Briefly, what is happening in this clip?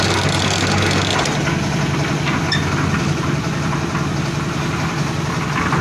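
A construction material hoist's winch motor runs steadily as it hauls a loaded trolley up on its cable.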